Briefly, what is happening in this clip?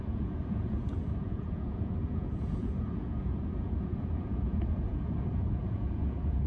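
Electric commuter train running on the Semboku Rapid Railway line, heard from inside the driver's cab.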